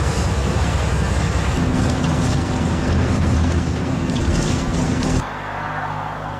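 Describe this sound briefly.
Engine and road noise inside a moving vehicle.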